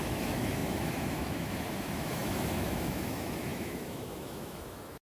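Ocean surf and wind buffeting the microphone, a steady rushing noise that eases slightly near the end and cuts off abruptly about five seconds in.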